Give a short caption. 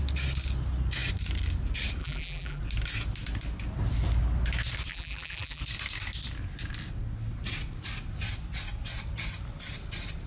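A cloth rubbing over the metal of an outboard's lower unit, wiping it down with acetone.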